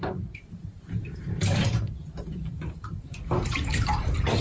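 Bathwater splashing lightly as a toddler moves her hands in the tub: short, scattered splashes, one louder a little under one and a half seconds in.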